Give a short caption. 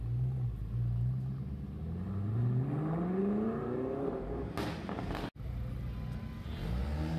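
Several sports car engines in turn.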